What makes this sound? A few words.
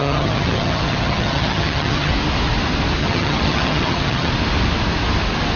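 waterfall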